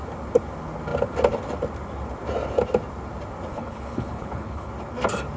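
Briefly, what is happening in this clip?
Wooden beehive equipment being handled at an open hive: scattered sharp knocks and clicks.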